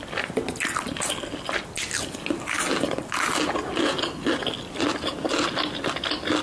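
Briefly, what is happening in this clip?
Close-miked chewing of soft food in a creamy sauce, with many short wet mouth clicks and smacks.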